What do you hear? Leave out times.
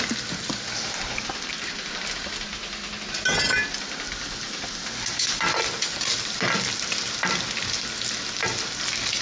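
Diced pancetta sizzling in a cast iron skillet as a metal spoon stirs it, with sharp clinks and scrapes of the spoon against the pan at irregular intervals over a steady hiss of frying fat.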